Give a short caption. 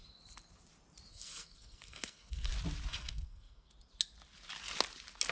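Rope being wrapped and knotted around a tree trunk: rustling and rubbing of the rope against bark and clothing.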